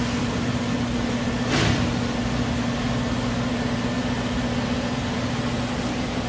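Steady workshop hum over an even background hiss, with one brief knock about one and a half seconds in.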